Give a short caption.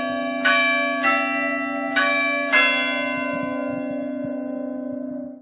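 Swinging church bells, cast by Giovanni Battista Mazzola in 1845 and rung a distesa in the Ambrosian system by an electric ringer. There are six clangs at uneven gaps.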